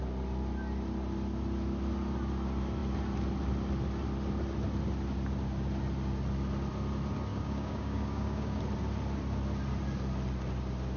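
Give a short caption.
A motorboat's engine running steadily.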